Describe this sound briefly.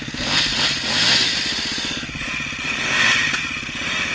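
Off-road dirt bike engine idling close by with a steady beat.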